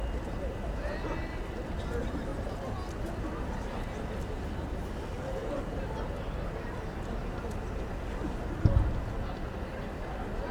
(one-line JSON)
{"title": "book fair 2016, Vilnius, Lithuania", "date": "2016-02-26 13:10:00", "latitude": "54.68", "longitude": "25.22", "altitude": "92", "timezone": "Europe/Vilnius"}